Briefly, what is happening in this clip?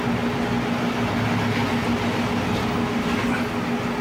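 Steady low electrical hum with several constant pitches, unchanging throughout, with no clicks or other events standing out.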